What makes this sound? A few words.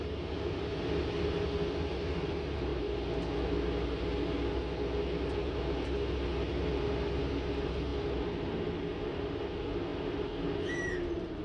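bus engine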